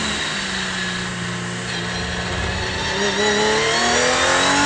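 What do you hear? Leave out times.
Revolution 500 race car engine heard from inside the cockpit, accelerating hard through several quick upshifts, its pitch climbing and dropping back at each shift.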